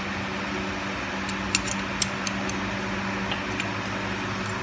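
Small metallic clicks and taps of a wrench on a rocker-arm adjusting screw as the valve clearance is reset on a Kubota three-cylinder diesel head: a handful of sharp clicks about one and a half to two and a half seconds in and a few fainter ones later, over a steady low hum.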